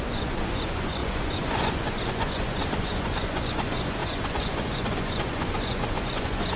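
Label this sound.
cricket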